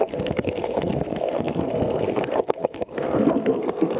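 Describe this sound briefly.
Underwater sound of moving seawater, heard muffled through an underwater camera's housing: a steady wash with many small clicks and crackles.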